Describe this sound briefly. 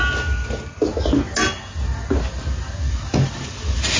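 A ladle and spoons knocking and scraping against a metal cooking pot as food is stirred, in irregular clinks, a few of them ringing briefly.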